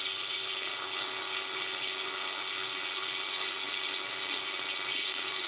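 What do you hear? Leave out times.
AC TIG welding arc on aluminum.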